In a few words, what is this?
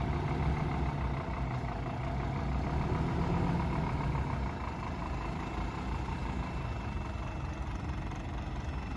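truck engine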